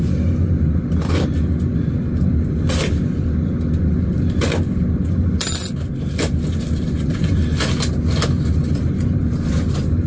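A long cardboard shipping box being handled and opened: scattered crackles, taps and knocks of cardboard and packing, with a brief tearing rasp about five and a half seconds in, over a steady low hum.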